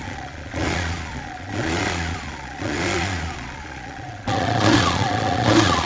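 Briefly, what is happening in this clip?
Ducati Panigale 899's L-twin engine being blipped at a standstill.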